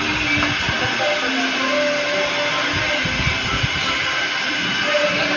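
Hand-held hair dryer running steadily while blow-drying hair, a constant airy hiss.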